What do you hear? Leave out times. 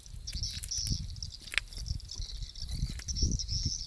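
Edible-nest swiftlets twittering, a dense run of rapid, high chirps repeating without pause. Wind rumbles unevenly on the microphone underneath.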